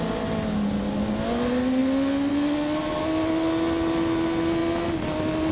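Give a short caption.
Suzuki GSX-R 1000 K2's inline-four engine heard onboard at racing speed under heavy wind rush.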